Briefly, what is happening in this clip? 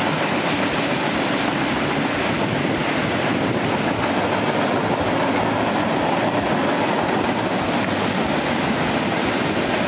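Freight train cars rolling past, with a steady noise of wheels on rail.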